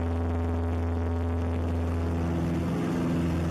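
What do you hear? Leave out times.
Engine and propeller of a small single-engine plane running loud on the takeoff roll, heard from inside the cabin.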